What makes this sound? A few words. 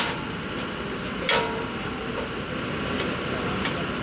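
hammer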